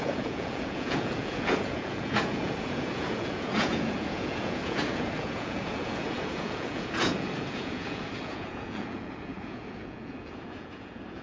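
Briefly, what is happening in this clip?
A freight train's concrete wagons rolling past on the rails.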